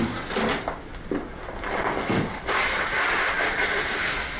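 Shovel scraping and scooping wet limecrete mix out of a wheelbarrow: a run of repeated gritty scrapes.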